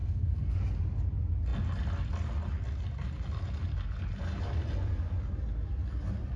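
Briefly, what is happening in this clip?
Simulated earthquake effects of the Universal Studios Earthquake attraction: a loud, deep, steady rumble with rattling, crashing noise on top that swells and fades.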